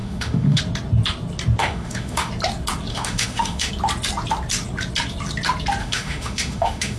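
A cat pawing at the water in a filled bathtub: a quick, uneven run of small splashes and plops, about four or five a second.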